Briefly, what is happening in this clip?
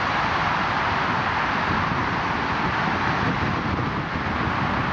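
Airbus A330-300's Rolls-Royce Trent 700 jet engines running at taxi power, a steady rushing jet noise as the airliner taxis.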